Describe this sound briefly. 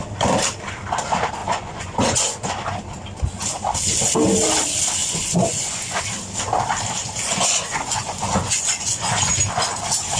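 Dishes and pots being washed by hand in a kitchen sink, knocking and clattering irregularly.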